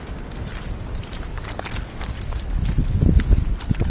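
Footsteps on a sandy dirt path over a low rumble of wind on the microphone; the steps turn into a run of louder thumps about three seconds in.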